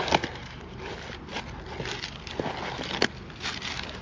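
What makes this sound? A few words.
leaf litter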